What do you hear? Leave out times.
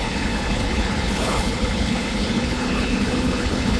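Steady machine hum and hiss from a powered-up CNC router.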